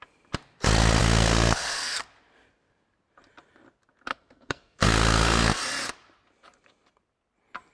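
Makita DTW253 18-volt cordless impact wrench hammering in two bursts of about a second and a half each, undoing connecting-rod cap nuts. Short metallic clicks of socket and nuts come between the bursts.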